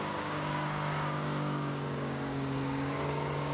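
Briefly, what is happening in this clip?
Antique fire truck engines running steadily, their pitch shifting a little as the trucks move.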